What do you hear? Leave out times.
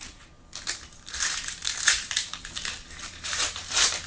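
Foil trading-card packs crinkling as they are handled and torn open by hand.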